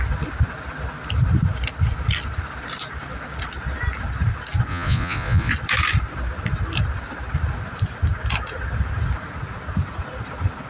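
Light plastic handling noises: scattered clicks, taps and crinkles from the plastic halves of Kinder Joy eggs and their foil-and-plastic wrappers, with a spoon tapping and scraping in a plastic half. One louder crackle comes about five and a half seconds in.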